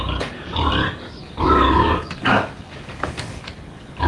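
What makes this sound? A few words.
pig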